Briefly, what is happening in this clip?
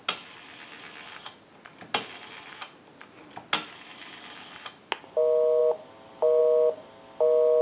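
Rotary dial of an Automatic Electric three-slot payphone being wound and let run back several times, clicking as it returns.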